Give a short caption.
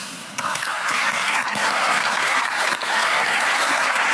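Audience applause.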